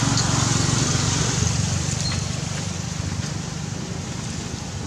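A low, steady engine rumble from a motor vehicle, fading slowly.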